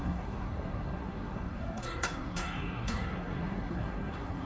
Station Building, Cathedral Street, Baltimore, MD - Light Rail and Traffic
A recording of Baltimore's Light Rail public transit as well as local traffic driving over the Light Rail tracks. Sounds from the nearby demolition preparation at the Dolphin Building can be heard as well. This was recorded using a Zoom H4n recorder.